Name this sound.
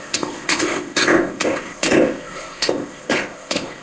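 spoon stirring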